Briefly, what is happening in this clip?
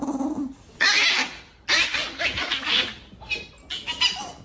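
Chihuahua growling.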